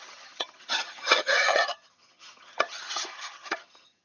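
Cloth drawstring stuff sack rustling as it is worked off a metal cookpot, in a few bursts, with a few light clicks of the pot and the utensils packed inside it.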